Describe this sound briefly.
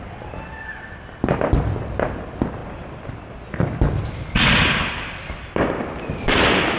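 Aerial fireworks going off: an irregular series of about fifteen sharp bangs.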